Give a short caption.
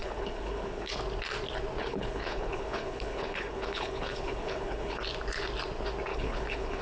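A person eating close to the microphone: chewing and biting into food, with borscht taken from a wooden spoon and scattered short clicks and knocks throughout.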